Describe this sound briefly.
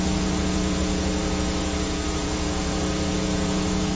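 Steady electrical mains hum over a faint hiss, unchanging throughout.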